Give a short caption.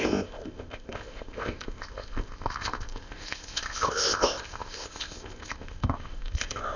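Close-miked eating of braised beef tendon.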